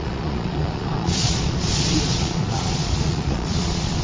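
Hankyu commuter train standing at a platform with its doors open: several short hisses of released compressed air from the train's pneumatic system, over a steady low hum of the idling train.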